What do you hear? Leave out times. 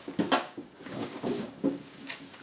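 Unpacking noises: cardboard box flaps and packing being handled, with scattered knocks and clicks.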